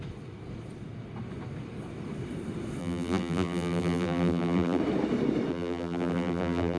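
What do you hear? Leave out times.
Northern Class 156 diesel multiple unit passing close by.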